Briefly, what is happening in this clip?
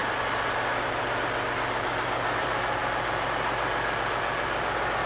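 Steady drone of a container ship's engine-room machinery running: a dense, unchanging roar with a low hum beneath it.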